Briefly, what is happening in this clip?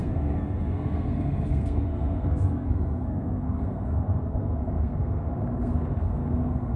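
Bus engine and road noise heard from inside the moving bus: a steady low rumble with a constant hum and a few light rattles.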